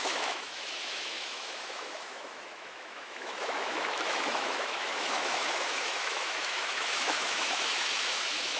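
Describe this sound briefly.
Ocean surf breaking and washing up a beach: a steady rush of water that swells and eases in slow surges.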